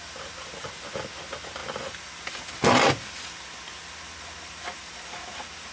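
Plastic five-gallon bucket being handled and tipped onto its side on a workbench: a few light clicks, then one short, loud scraping rub about two and a half seconds in.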